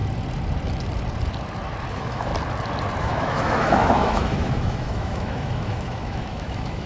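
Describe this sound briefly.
Wind rumbling on a GoPro's microphone while riding a road bicycle at about 13 to 15 mph, with tyre noise and a few sharp clicks.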